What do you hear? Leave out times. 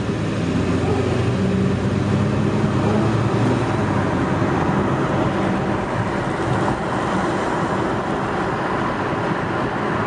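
A car driving: steady road and tyre noise with its engine underneath.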